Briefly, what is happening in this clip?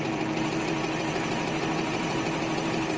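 Napkin paper folding machine running steadily: a continuous mechanical drone with a steady hum from its motors, rollers and folding gear.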